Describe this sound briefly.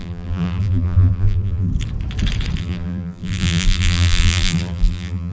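Light metallic clicking and rattling of a jerkbait's hooks and split rings as a hooked striped bass shakes on them.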